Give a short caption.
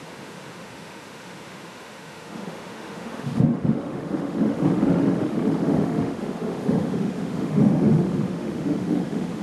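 Steady tropical rain with long rolls of thunder.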